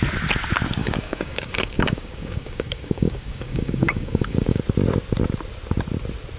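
Muffled sound of a shallow river heard with the microphone under water: a low rumble of moving water with scattered clicks and knocks, the loudest near the start and about one and a half seconds in.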